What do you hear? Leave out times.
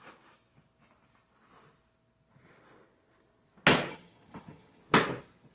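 Parts of a Burigotto Touring infant car seat being handled and fitted, with faint rustling and light clicks.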